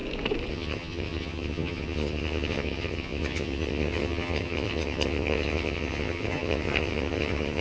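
Steady crackling hiss of bicycle tyres rolling over a dirt and gravel track, with wind rumbling on the microphone and scattered small ticks.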